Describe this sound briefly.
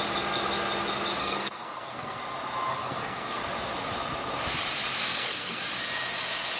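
CNC machining center milling a part with a face-mill cutter under flood coolant: a steady mechanical hum and whine over a spray hiss.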